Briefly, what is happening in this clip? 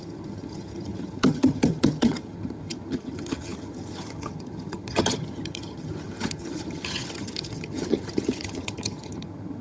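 Clear slime full of star glitter being pressed and poked with the fingers, giving sharp clicking pops. There is a quick cluster of pops a little into the sound and a few scattered ones.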